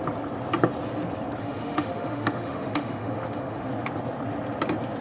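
A wooden spoon stirring thick rice porridge in a stainless steel pot, knocking and scraping against the metal in irregular sharp clicks about once or twice a second, over a steady background hiss.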